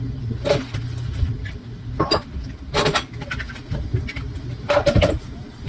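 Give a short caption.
Dishes and kitchenware clinking and knocking against each other in a string of sharp separate hits.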